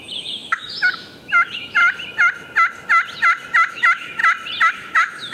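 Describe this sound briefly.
Wild turkey yelping.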